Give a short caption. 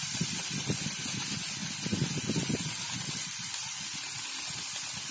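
Chopped tomatoes and other vegetables sizzling in hot oil in a metal pot.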